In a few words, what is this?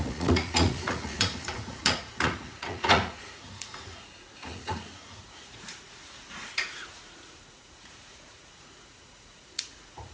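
bench vise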